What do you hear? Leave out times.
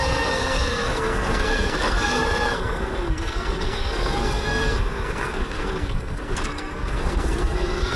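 Throne Srpnt 72-volt electric dirt bike's motor whining, its pitch rising and falling with throttle and speed, over a low rumble.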